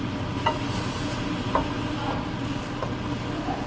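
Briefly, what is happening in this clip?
Diced chicken frying in oil in a stainless steel pan, a steady sizzle, while a wooden spatula stirs it and knocks against the pan a few times with short, sharp clicks.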